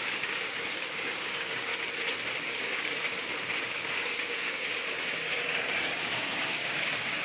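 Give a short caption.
Rain falling steadily on corrugated sheet-metal roofs and walls, an unbroken hiss.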